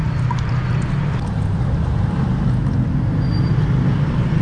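Steady low mechanical rumble, like a nearby engine running.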